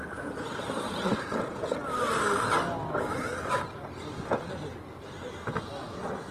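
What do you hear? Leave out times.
Radio-controlled scale monster truck driving on a dirt track, heard under a steady hiss with scattered clicks, and people talking in the background.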